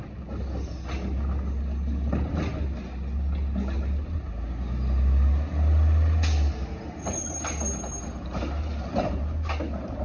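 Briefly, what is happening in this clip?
CNG Autocar ACX recycling truck with a Heil Rapid Rail automated side-loading arm working: a steady low engine and hydraulic hum with scattered clanks.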